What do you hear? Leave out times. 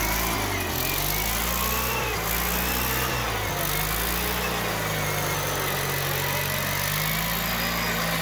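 1978 Sears GT/18 lawn tractor's engine revving up and held at full throttle for a burnout, its rear tyres spinning on the asphalt while the tractor is held by a strap.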